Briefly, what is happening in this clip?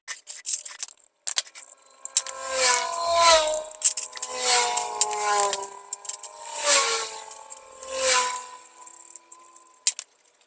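A man's voice, talking unclearly, over small clicks and clatter of fuel-pump parts being handled in a metal tray.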